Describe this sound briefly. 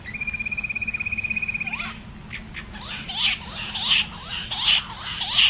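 Bush quail calling: runs of short, sharp notes, quickening into fast series at times.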